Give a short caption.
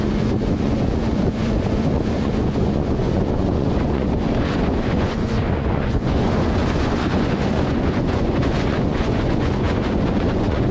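Wind rushing over the camera microphone of a moving motorcycle at road speed, steady throughout, with the bike's engine humming evenly underneath.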